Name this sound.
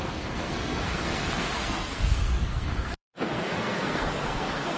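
bow wave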